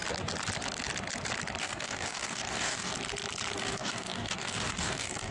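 Clear plastic bag crinkling and rustling continuously as a hand rummages through jewellery packed inside it.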